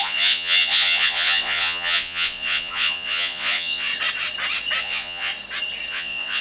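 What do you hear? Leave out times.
Dense outdoor chorus of bird calls and squawks with rapid clicking, over a steady high-pitched whine that runs without a break.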